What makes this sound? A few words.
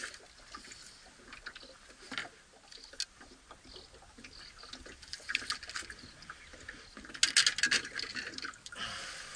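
boat hull water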